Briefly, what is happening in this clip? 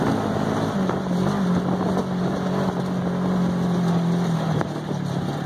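Polaris RZR side-by-side's engine running steadily under way, heard from inside the open cab, along with the rumble of the ride.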